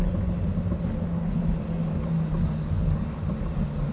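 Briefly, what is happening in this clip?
Wind rumbling on the microphone during a bicycle ride, over the sound of city traffic.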